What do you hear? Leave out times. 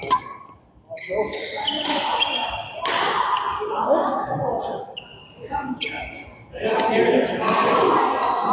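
Badminton rally in a large echoing sports hall: sharp racket strikes on the shuttlecock and thuds of footwork on the court, with people talking in the background.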